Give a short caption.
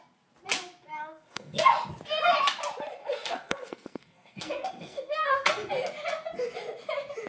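Children's voices calling out and exclaiming during a knee hockey game, broken by several sharp knocks of mini plastic hockey sticks striking the ball and each other.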